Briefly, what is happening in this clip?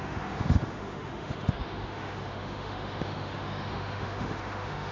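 A diesel truck engine idling steadily close by, a low even hum under a rushing noise, with a few sharp knocks.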